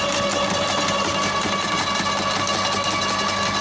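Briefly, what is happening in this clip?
Ozito silent garden shredder running steadily with a low hum, with dense crackling and snapping as leafy branches are drawn into its hopper and crushed.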